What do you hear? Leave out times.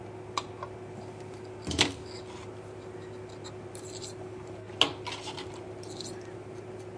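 Sharp small clicks and scratches of a wire lead and small hand tools being handled over a circuit board.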